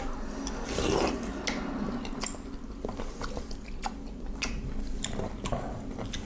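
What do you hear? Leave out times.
Close-miked eating of wonton soup: soft chewing and slurping of broth and dumplings from a metal spoon, with scattered sharp clinks of the spoon against the ceramic bowl.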